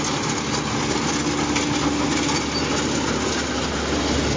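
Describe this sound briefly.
Compact crawler rice combine harvester running steadily as it cuts ripe rice: its diesel engine drones under the clatter of the cutter and threshing machinery.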